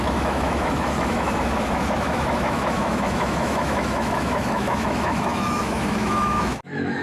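Large Shantui crawler bulldozers working a pile of earth: a loud, steady diesel engine rumble with heavy machine noise. Two short beeps come near the end, and the sound cuts off suddenly about six and a half seconds in.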